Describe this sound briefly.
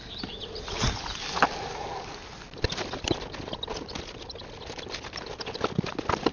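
Grass and leaves rustling and crackling in many irregular sharp clicks as a person pushes through the vegetation and picks among it by hand.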